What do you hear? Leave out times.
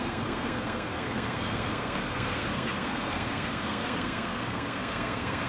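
Northern Class 150 Sprinter diesel multiple units moving through a station: steady diesel engine and wheel-on-rail noise.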